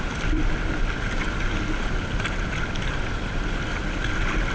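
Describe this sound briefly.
Fast-flowing river water rushing and splashing against a kayak's hull, with the paddle blades dipping into the water now and then.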